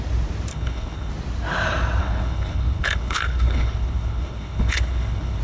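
Sharp mechanical clicks from a rifle being handled: a brief rustle, then two clicks in quick succession about three seconds in, and a single click a second and a half later.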